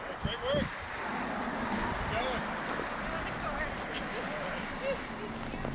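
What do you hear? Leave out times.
Wind buffeting a moving body-worn camera's microphone, with a runner's footfalls on a snowy road shoulder.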